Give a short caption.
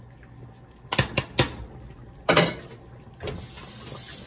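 A spoon stirs and scrapes through thick soup in a large aluminium pot.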